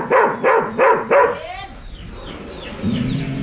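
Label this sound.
chicken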